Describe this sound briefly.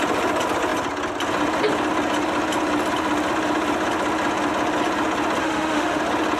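Forklift engine running and revving up under load as the mast lifts a vehicle body.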